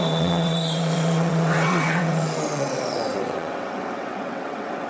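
Haas VF-2 CNC mill drilling the body, its spindle and drive running with a steady hum and whine over a hiss, then winding down and falling off about three seconds in as the drill finishes.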